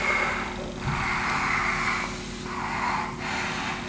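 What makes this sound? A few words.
pen on paper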